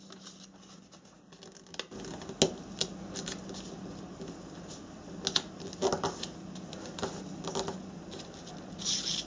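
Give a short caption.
Origami paper being folded and creased by hand on a wooden tabletop.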